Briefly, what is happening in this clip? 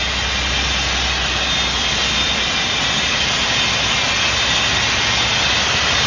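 Semi-trucks and cars idling in stopped traffic: a steady low engine rumble under an even wash of traffic noise.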